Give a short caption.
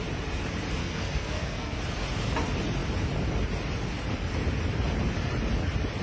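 Wind buffeting the microphone over the rushing sea water of a navy destroyer's bow wave and wake: a loud, steady rushing noise with a heavy low rumble.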